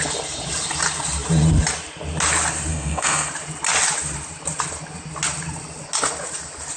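A series of sharp crackles and knocks, roughly one a second and the loudest a little past three and a half seconds in, from a person moving about in dry leaf litter and twigs on the forest floor. There is a low thump about one and a half seconds in.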